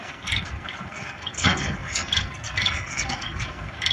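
Sonalika DI 35 tractor pulling a metal trailer, with irregular ticking and rattling over a low, uneven engine rumble.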